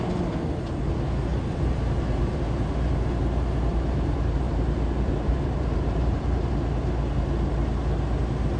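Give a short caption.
Freightliner Cascadia semi-truck cruising on the highway: a steady diesel engine drone with road noise, heard from inside the cab.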